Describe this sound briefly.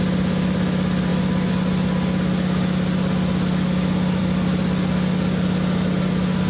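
Single-engine propeller plane's engine and propeller droning steadily in flight, heard from inside the cockpit as a loud, even low drone.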